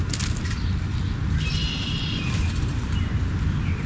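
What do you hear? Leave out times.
Wild birds calling in the background.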